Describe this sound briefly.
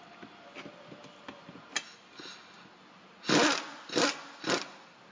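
Power ratchet running in about six short bursts, spinning the big lower through bolt of the front strut fork in to snug it into the lower control arm; a few light clicks of the parts being handled come first.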